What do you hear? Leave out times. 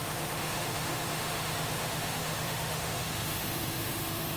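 Semi truck's diesel engine idling steadily.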